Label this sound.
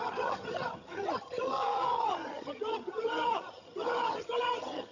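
shouting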